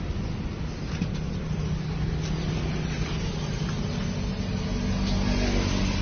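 An engine running steadily with a low hum that swells a little louder about four and a half seconds in.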